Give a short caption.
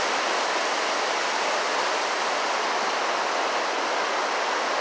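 Ocean surf, a steady rushing wash of waves breaking on the beach.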